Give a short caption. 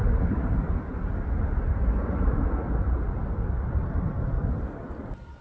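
Twin-engine jet airliner climbing away after takeoff, its jet engine roar slowly fading as it recedes.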